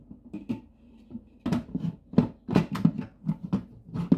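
Instant Pot pressure-cooker lid being handled and twisted on the pot: an irregular run of clunks and knocks, sparse at first and coming thick and fast from about halfway through, as the lid is worked while trying to lock it.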